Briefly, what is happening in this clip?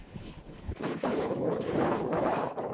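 Wind buffeting the microphone, with the ice shelter's fabric rustling as someone pushes out through its door.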